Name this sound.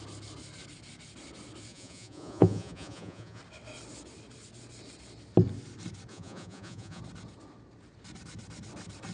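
rubbing wood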